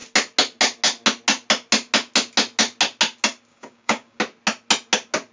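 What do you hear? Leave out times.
A bronze hatchet chopping into a clamped pine board.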